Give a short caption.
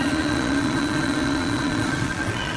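Robotic assembly cell running.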